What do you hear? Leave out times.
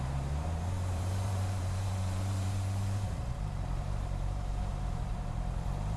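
Honda CB650R's inline-four engine running at low road speed, its pitch holding steady for stretches and sweeping down and back up a few times as the throttle is closed and opened again.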